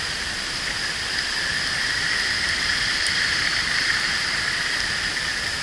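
Steady hiss of wind and road noise from a camera mounted on a slowly moving motorcycle, even and unchanging, with no clear engine note standing out.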